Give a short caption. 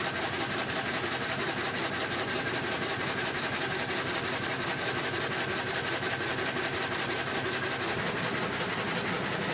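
Altai M450 multi-blade frame gang saw, a reciprocating frame of thin sash blades, sawing steadily through a cant to split it into boards. The sound is loud and even throughout, a fast, regular rhythm of blade strokes in the wood.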